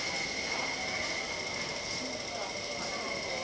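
MTR SP1900 electric train running alongside the platform as it arrives: a steady rush of wheels on rail with a constant high-pitched whine over it.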